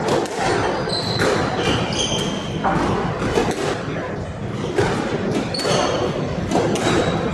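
Squash rally: the ball is struck by the rackets and smacks off the court walls again and again, with sharp squeaks of shoes on the wooden floor in between.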